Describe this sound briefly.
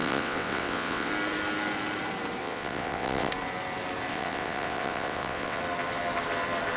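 Scooter engine running steadily at cruising speed, about 50 km/h, with wind and road noise. It is an even, unchanging hum with no revving.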